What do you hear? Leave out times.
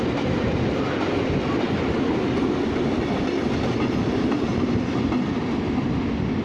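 Freight train of empty flat wagons rolling steadily through a station, a loud continuous rumble with the wheels clacking over the rail joints.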